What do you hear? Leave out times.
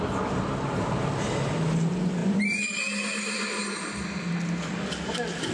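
A horse whinnying.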